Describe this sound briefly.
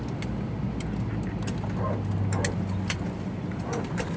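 Airbus A320neo cabin parked at the gate: a steady low hum with scattered sharp clicks and rattles from passengers moving about and handling their things before deplaning.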